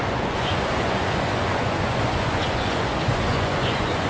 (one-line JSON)
{"title": "石頭埔, 淡水區, New Taipei City - Bird and wave sounds", "date": "2016-04-16 07:54:00", "description": "Sound of the waves, Bird sounds, ruins\nZoom H2n MS+XY", "latitude": "25.23", "longitude": "121.45", "altitude": "7", "timezone": "Asia/Taipei"}